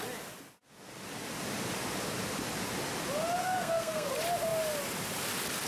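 Steady rush of whitewater in a fast-flowing river, fading almost to silence about half a second in and quickly coming back. Near the middle a short voice-like call rises and falls over the water noise.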